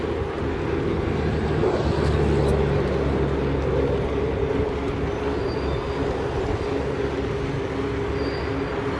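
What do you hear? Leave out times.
Steady riding noise from a two-wheeler on a paved road.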